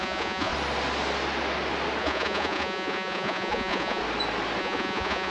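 Trishuli River rushing over rapids below, a steady loud wash of water noise.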